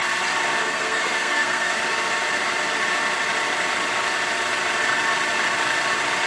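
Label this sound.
drill press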